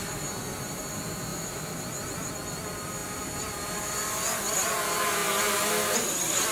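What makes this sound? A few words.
drone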